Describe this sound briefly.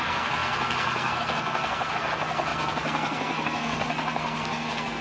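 Aircraft engine running steadily.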